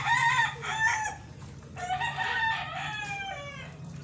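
A rooster crowing twice, about two seconds apart, the second crow ending in a long falling note.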